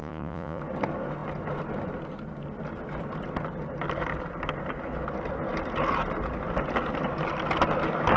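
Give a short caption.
O gauge three-rail model train running on its track, heard from inside a carriage: a steady rattling, whirring run of wheels on rails with scattered sharp clicks.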